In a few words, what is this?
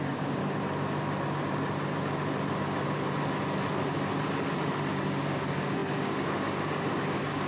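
dozer engine, arc gouging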